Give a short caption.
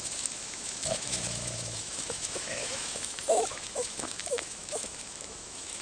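Australian Kelpie making low, drawn-out grunting sounds.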